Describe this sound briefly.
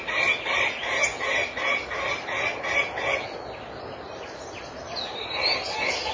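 Wild birds and frogs calling.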